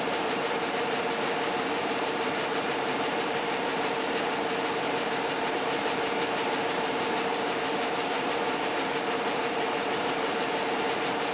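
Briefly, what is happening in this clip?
A steady, unchanging drone holding two fixed tones over an even hiss, with no breaks or changes in level.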